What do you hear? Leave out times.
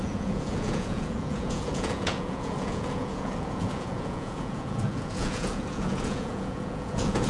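Tram running on its rails: a steady rumble of wheels on track with scattered clicks and knocks.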